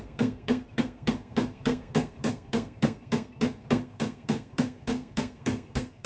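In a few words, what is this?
power hammer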